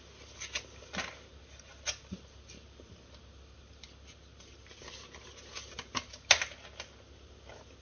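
Canadian polymer banknotes being handled and laid down on a tabletop: scattered faint crinkles and light taps, a few in quick succession around six seconds in, the sharpest at about six and a half seconds.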